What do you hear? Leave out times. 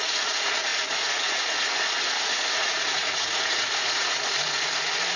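Electric welding arc running continuously while a bead is laid, a steady loud crackling sizzle with spatter.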